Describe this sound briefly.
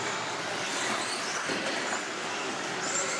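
A pack of RC racing buggies running on a dirt track: a dense, steady whir of motors and tyres.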